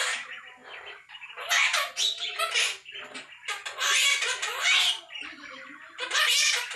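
Quaker parrot chattering to itself in about five bursts of mimicked speech, "what a good boy" among them, with the loudest burst near the end.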